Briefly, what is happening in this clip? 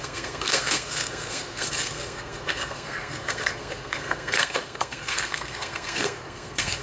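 Scattered sharp clicks and taps with light rustling from cardboard trading-card boxes and packs being handled and set down on a table.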